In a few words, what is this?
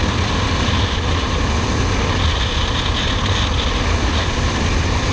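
wind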